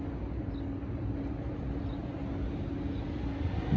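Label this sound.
motorcycle engine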